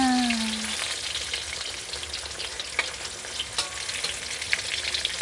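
Tofu and tempeh deep-frying in hot oil in a wok, a steady crackling sizzle, with a spatula knocking against the pan a couple of times midway. A person's short hum, falling in pitch, is heard right at the start.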